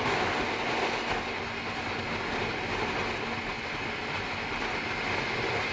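Steady wind rush over an action camera's built-in microphone on a Bajaj Pulsar NS200 motorcycle riding at about 90 km/h on the highway. The bike's single-cylinder engine and tyre noise run under it as a faint steady hum.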